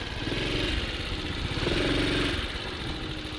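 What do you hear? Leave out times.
Honda Super Cub C50's small single-cylinder four-stroke engine running under way.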